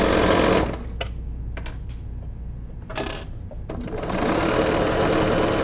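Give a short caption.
Bernina sewing machine stitching a binding strip through quilted, batting-backed panels.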